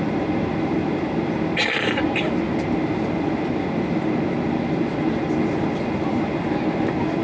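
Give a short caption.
Steady cabin rumble inside a Boeing 737-800 on the ground before takeoff, its CFM56 engines at idle.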